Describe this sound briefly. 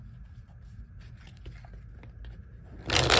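Tarot deck being shuffled by hand.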